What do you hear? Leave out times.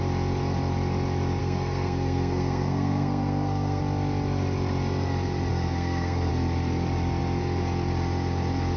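ATV engine running steadily under way on a rough dirt track, heard close from the machine itself.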